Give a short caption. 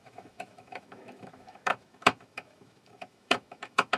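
Small irregular clicks and taps as wires are worked into the screw terminals of a plastic-cased PWM solar charge controller, with a handful of sharper clicks.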